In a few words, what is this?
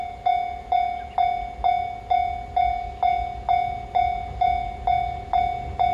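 level crossing bell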